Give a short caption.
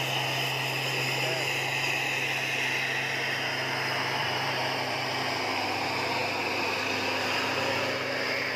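Heavy truck engines running and traffic passing close by: a steady low engine drone over road noise.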